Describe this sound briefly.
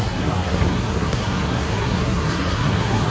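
City street traffic.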